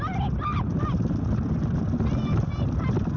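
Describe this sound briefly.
Wooden billycart rolling fast down a wet asphalt street: a loud rumble of its wheels on the road mixed with wind buffeting the phone's microphone.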